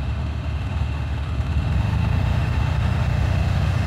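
Shibaura compact diesel tractor's engine running steadily at low revs, growing louder about two seconds in as the tractor comes closer.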